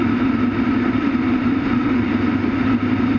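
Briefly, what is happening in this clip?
Cargo aircraft in flight with its rear ramp open: steady engine drone mixed with the rush of air past the open ramp, and a thin steady whine on top, unchanging throughout.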